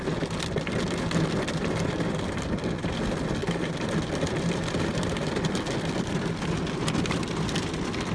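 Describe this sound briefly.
Pea-sized hail and rain pelting a car, heard from inside the cabin as an even patter.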